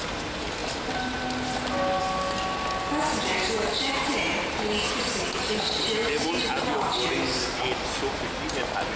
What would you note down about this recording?
Standing still pointing the pics at the entrance to security. Tascam DR40, built-in mics